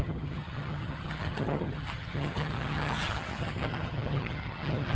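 Sea water rushing and splashing between the two hulls of a drua, a Fijian double-hulled sailing canoe, moving fast under sail, with heavy wind buffeting on the microphone. The rush rises and falls unevenly with the splashes.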